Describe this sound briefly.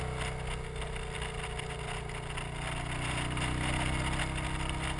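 Victory touring motorcycle's V-twin engine running under way, with wind noise.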